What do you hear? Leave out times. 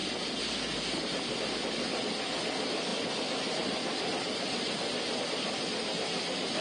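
SECR P class 0-6-0 tank steam locomotive running, heard from the footplate.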